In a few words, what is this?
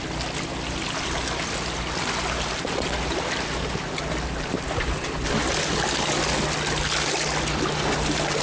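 water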